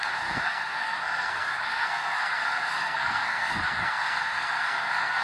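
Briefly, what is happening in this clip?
A huge massed flock of snow geese calling all at once: a dense, steady din of countless overlapping honks.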